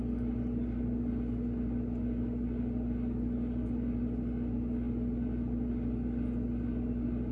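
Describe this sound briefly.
A steady machine hum with one strong low tone and a rumble beneath it, unchanging throughout.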